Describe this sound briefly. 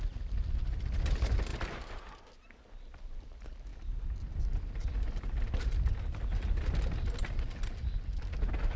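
Wind buffeting a helmet-mounted camera during a fast mountain-bike descent on a dirt trail, with scattered knocks and rattles from the bike over bumps.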